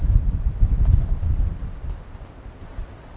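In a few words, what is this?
microphone rumble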